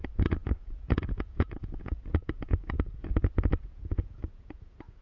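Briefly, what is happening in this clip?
Handling noise on a body-worn GoPro as the wearer walks in a gorilla suit.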